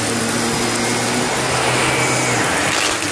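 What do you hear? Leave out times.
Upright vacuum cleaner running over a thick shag rug, its motor hum shifting in pitch and level as it is pushed and pulled.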